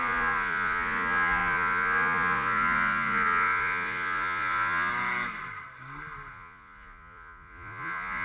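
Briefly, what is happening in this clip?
Ski-Doo 600 HO two-stroke snowmobile engine held at high revs while plowing through deep powder, its pitch wavering with the load.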